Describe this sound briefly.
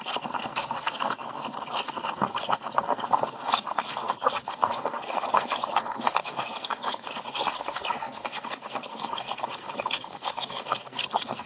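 Steam wand of a Sboly steam espresso machine frothing milk in a mug: steady steam hiss with a dense, rapid crackling sputter as the steam breaks into the milk.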